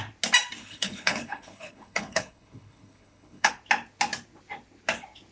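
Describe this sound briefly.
Metal spatula scraping and clinking against a frying pan while stirring a chicken-and-egg stir-fry.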